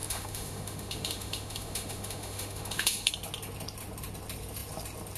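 Fish-head broth in a wok on the stove, simmering with scattered small pops and clicks over a steady low hum, while mushrooms are dropped in by hand; a couple of sharper clicks a little after two and a half seconds in.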